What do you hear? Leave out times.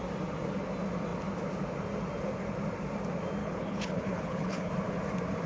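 An engine running steadily, a continuous low drone with no change in speed.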